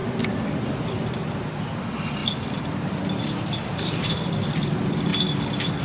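A towel being rubbed over a bull terrier's back, with light metallic jingling and clinks from about two and a half seconds in, over a steady low background rumble.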